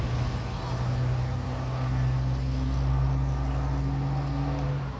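Road vehicle engine running close by: a steady low hum with a faint haze of traffic noise, easing slightly near the end.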